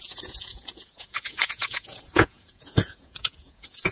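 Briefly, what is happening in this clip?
Water-pump pliers and a screwdriver working on the bare Valvetronic assembly of a BMW N42 engine, fitting the intermediate-lever torsion springs: scattered metallic clicks and scraping.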